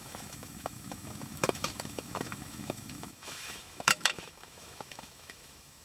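Irregular sharp ticks and pops, with a louder cluster of knocks about three and a half seconds in.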